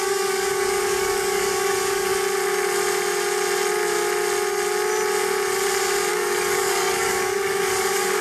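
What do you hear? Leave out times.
FPV quadcopter's electric motors and propellers whining steadily, heard close up from a camera on the drone.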